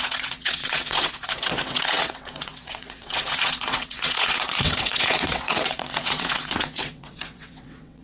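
Crinkling and tearing of a Yu-Gi-Oh! booster pack's foil wrapper as it is torn open across its crimped top; the crackling dies down near the end as the cards come out.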